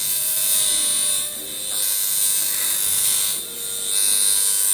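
Darsonval high-frequency comb buzzing with a high hiss as its glass comb electrode is drawn over the scalp. The buzz comes in three stretches of about a second and a half, with short breaks between.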